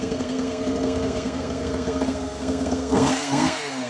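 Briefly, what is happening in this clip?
Small two-stroke engine of a gas GoPed scooter idling.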